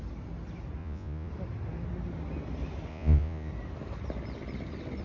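New Hyundai Creta SUV rolling slowly forward, a low steady engine and tyre rumble with wind on the microphone. A single loud low thump comes a little past halfway, and a few short high chirps are heard near the end.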